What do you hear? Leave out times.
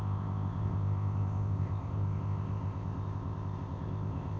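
Piper Dakota's six-cylinder Lycoming engine and propeller droning steadily in cruise, heard from inside the cabin.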